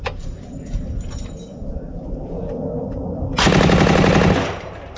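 A short burst of fire from a turret-mounted belt-fed machine gun: one run of rapid, evenly spaced shots lasting about a second, starting about three and a half seconds in.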